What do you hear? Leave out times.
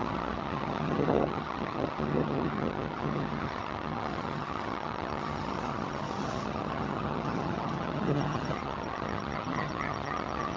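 Common guillemots calling on a breeding ledge.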